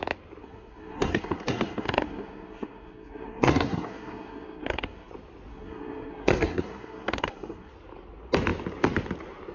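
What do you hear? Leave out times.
Fireworks display: sharp bangs at irregular spacing, often several in quick succession, over a continuous hiss.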